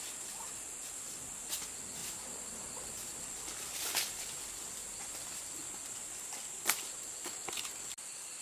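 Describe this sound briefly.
Steady high-pitched drone of rainforest insects, with scattered sharp snaps and crunches of footsteps on twigs and leaf litter as someone climbs over rocks.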